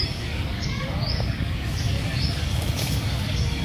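A steady low rumble with a small bird repeating a short high rising chirp over and over, a little under twice a second.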